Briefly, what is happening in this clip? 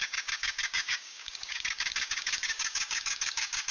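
Edible-nest swiftlets twittering in a dense, rapid, rattling chatter. This is a 'suara inap' lure call, the roosting sound played in swiftlet houses to get the birds to settle and stay the night.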